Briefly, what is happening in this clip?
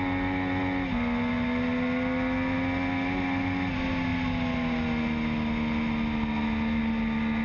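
Triumph Daytona 675's inline three-cylinder engine running hard at high revs, its pitch slowly rising under throttle and sagging into corners.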